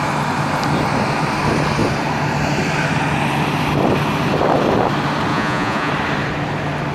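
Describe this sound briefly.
City street traffic: a steady wash of road noise from cars.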